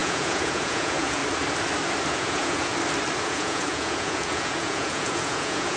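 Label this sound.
rain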